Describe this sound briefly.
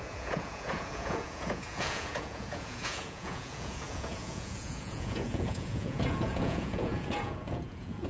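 LV-class steam locomotive running slowly.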